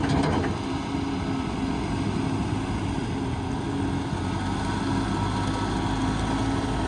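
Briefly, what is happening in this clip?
Diesel engines of a wheel loader and a tractor running steadily with a constant hum.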